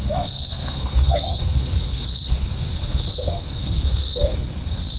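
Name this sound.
insects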